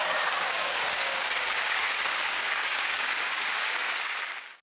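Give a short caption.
Studio audience applauding.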